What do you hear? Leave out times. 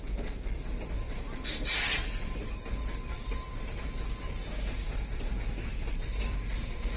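Narrow-gauge steam locomotive No. 190, a Baldwin 4-6-0, heard from the cab while under way: a loud, steady rumble and rattle of the engine and running gear.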